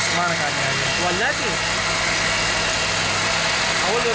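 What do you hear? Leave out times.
Motor-driven wood lathe running with a steady hum while a hand-held chisel cuts grooves into a spinning wooden spindle, with a hiss of shavings.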